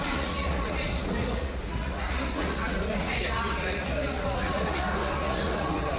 Yonghe District, New Taipei City - In the restaurant
In the restaurant, Binaural recordings, Zoom H6+ Soundman OKM II
New Taipei City, Taiwan, 24 December 2013